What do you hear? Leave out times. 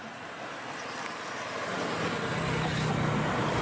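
Road traffic crossing the bridge: a steady rush of passing vehicles.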